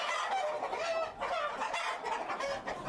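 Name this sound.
chicken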